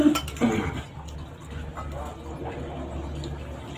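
A few light clicks of a metal spoon on a plate while eating, with a short spell of voice in the first second, then a steady low background hum.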